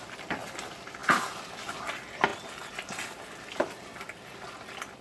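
Wooden spatula scraping and knocking against a wok as a chicken-and-shrimp stir-fry is tossed: short irregular scrapes every half second to a second over a faint sizzle.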